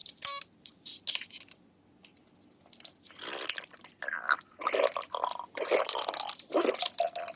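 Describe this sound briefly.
Close-miked ASMR eating sounds of seafood: wet squishing, crunching and chewing in quick clicks and smacks.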